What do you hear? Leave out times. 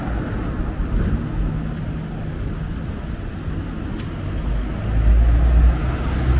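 Street traffic: cars passing on the road alongside, over a steady low hum.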